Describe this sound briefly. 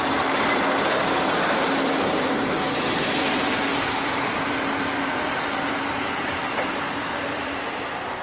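Nishikigawa Railway NT3000 diesel railcar pulling away.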